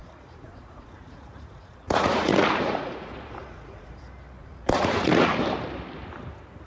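Two sharp blank-pistol shots about three seconds apart. Each is followed within half a second by a second crack and a long fading ring. This is the gunfire test given to a protection dog while it heels.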